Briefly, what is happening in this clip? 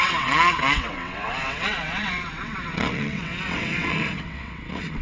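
Motocross bike engine revving up and down again and again as it is ridden hard over a dirt track, heard from the bike's own camera with wind noise.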